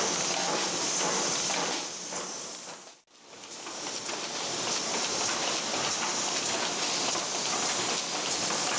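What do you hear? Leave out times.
Brass rifle-case manufacturing machinery running: a steady hiss over dense, rapid clicking and rattling from the screw-fed case line and its mechanism.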